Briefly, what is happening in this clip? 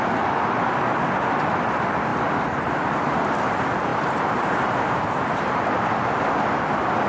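Steady city street traffic noise: a constant rush of passing vehicles.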